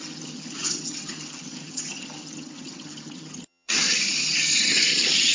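Breaded chicken cutlets deep-frying in hot oil, bubbling and crackling. After a brief dropout about three and a half seconds in, the frying comes back as a louder, steady sizzle.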